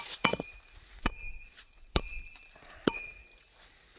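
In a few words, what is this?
tool on rock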